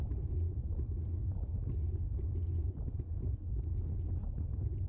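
Wind buffeting a bike-mounted action camera's microphone while riding a road bike at about 38 km/h: a steady low rumble.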